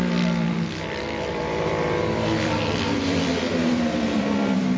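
Racing motorcycle engine running on the circuit, its note falling slowly in pitch.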